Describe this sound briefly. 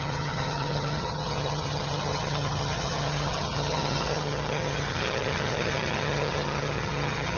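An ATV and its front-mounted flail mower running steadily, with the mower's own Honda GX340 single-cylinder petrol engine spinning the flail rotor through tall grass.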